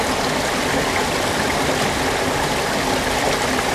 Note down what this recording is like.
Mill race ... Caudwell Mill ... Rowsley ... lavalier mics clipped to clothes pegs ... fastened to sandwich box ...